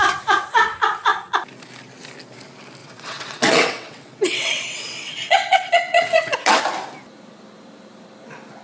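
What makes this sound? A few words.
laughter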